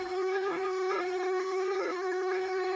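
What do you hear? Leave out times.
Film projector running: a steady motor whine made of several even tones.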